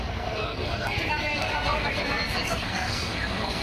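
Voices of several people talking over a steady low rumble.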